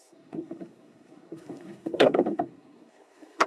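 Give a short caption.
Wood-framing work: scattered knocks and taps on lumber.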